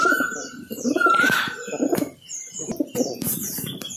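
A flock of pigeons cooing in repeated low pulses as they crowd in to feed from a hand, with sharp clicks and wing flutters among them. Short, high, falling chirps from small birds repeat over the top.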